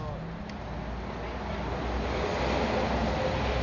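A motor vehicle's engine running with a steady low rumble, its noise swelling toward the end before it cuts off abruptly.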